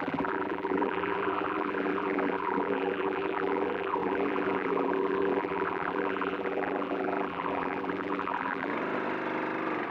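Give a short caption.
Enduro trail-bike engine running continuously under load, its note rising and falling with the throttle.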